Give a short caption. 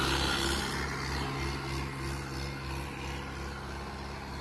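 Turbocharged Mahindra 575 tractor's four-cylinder diesel engine running steadily under load while pulling a cultivator through soil.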